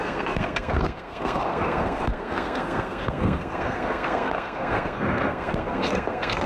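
Ice hockey skate blades scraping and carving on the ice, picked up close from a camera inside a goalie mask, with several sharp knocks of sticks and puck.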